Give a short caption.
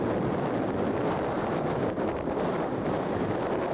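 Strong wind buffeting the microphone over stormy sea surging and breaking in foam against a stone sea wall, a loud, steady rush of noise.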